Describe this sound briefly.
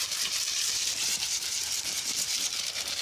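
Hot ashes with glowing embers tipped from a pail onto snow: a crackly rush of noise in two pours.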